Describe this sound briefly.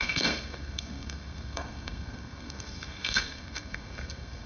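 A plastic toy egg packed with foam-bead clay being squeezed and pried open by hand: irregular crackles and crunches of the shell and foam beads.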